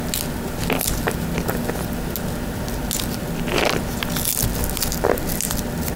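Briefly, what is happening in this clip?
Pomegranate being pulled apart by hand: faint, scattered crackles and snaps of the rind and pith tearing as the seeds are worked loose.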